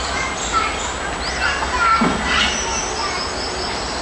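Outdoor background ambience: scattered short bird chirps and a faint distant voice, joined about three seconds in by a steady high buzz like an insect.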